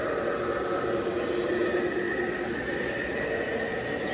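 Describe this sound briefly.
G scale model diesel locomotive and its freight train rolling past on outdoor track, a steady hum and whine of the locomotive with the rumble of wheels on rail.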